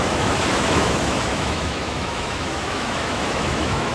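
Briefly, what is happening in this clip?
Sea surf on a beach.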